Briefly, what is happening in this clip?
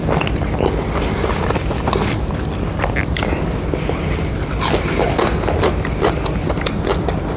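Close-miked chewing and crunching of crisp fried onion pakoras, with irregular sharp crunches.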